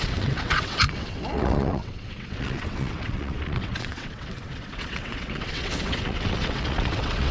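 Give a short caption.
Mountain bike riding fast down a dirt and gravel trail: wind buffeting the camera microphone with tyre and trail rumble, and a few sharp knocks from the bike over bumps.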